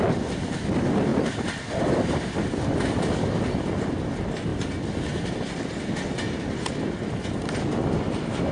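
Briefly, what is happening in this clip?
Freight train of oil tank wagons rolling along the track, its wheels rumbling and clicking over the rails.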